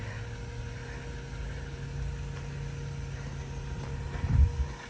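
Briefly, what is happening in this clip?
Jeep Wrangler's engine running with a steady low rumble.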